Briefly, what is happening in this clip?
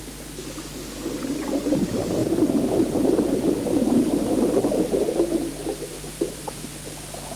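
A scuba diver's exhaled breath bubbling and gurgling underwater, over a steady low hum. There are two exhalations.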